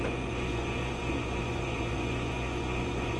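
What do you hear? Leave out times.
Steady low hum and hiss from a running Admiral 24C16 vacuum-tube television chassis, with a few faint ticks.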